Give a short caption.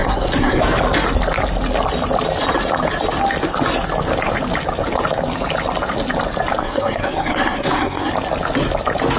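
A meat stew in a stainless steel pot on the stove bubbling at a simmer, with irregular small pops and a few louder ones.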